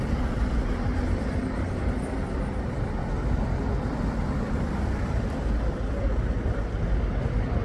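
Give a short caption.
Road traffic on a city street.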